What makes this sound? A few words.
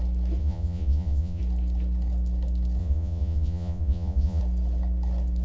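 glue brush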